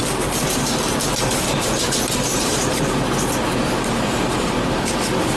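Light paper handling: scattered small ticks and rustles as fingers place and press stickers onto a paper planner page, over a faint steady hiss.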